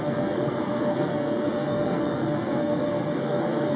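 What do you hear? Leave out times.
Cabin noise of an Embraer Phenom 100 in descent: a steady rush of airflow and its twin turbofan engines.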